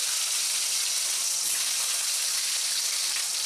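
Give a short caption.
Boiled, peeled potatoes deep-frying in hot oil in a steel kadai: a loud sizzle that starts abruptly as they go in and slowly dies down, with a few sharp pops.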